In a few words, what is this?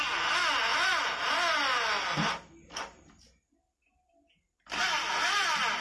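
electric drill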